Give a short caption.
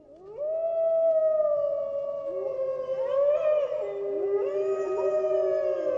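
A wolf pack howling in chorus.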